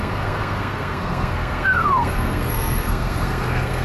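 Car driving through city traffic with a window down: steady engine and road noise. Just before the midpoint, a single short squeak slides down in pitch.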